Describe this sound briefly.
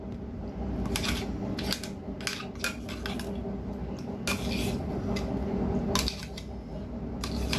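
A metal spoon scraping and clinking against a stainless-steel mixer-grinder jar and a small steel bowl, in irregular strokes, as ground spice paste is scraped out and mixed into poppy-seed paste.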